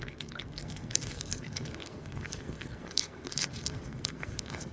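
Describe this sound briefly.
Cats licking paste from a squeeze-tube treat held out by hand: faint, quick, irregular wet smacking and clicking of tongues.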